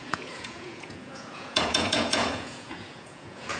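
Metal clinks and knocks against an aluminium pressure-cooker pot, with a few light clicks near the start and a quick cluster of louder strikes about one and a half seconds in.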